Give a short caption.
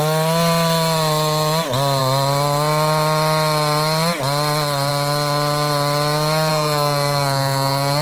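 New West 628 two-stroke chainsaw with a 24-inch bar running at full throttle, cutting into the base of a thick sengon trunk.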